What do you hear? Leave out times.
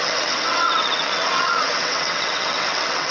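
Steady high-pitched insect chorus.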